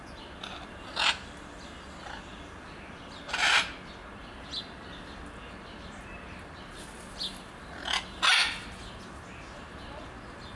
Jardin des Plantes, Paris, France - Ara blue et jaune, Jardin des Plantes
Recording of Blue-and-yellow macaws.
Ara blue et jaune (Ara ararauna)